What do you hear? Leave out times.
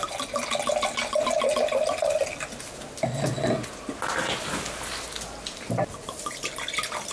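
Liquid in a pot of stew bubbling: a quick run of small watery plops.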